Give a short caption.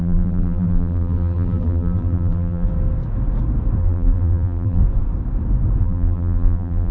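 Car driving, heard from inside the cabin: a steady road and engine rumble.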